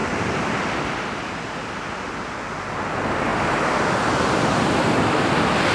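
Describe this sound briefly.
Ocean surf breaking and washing up a sandy beach. The rush of water swells and fades in four long surges.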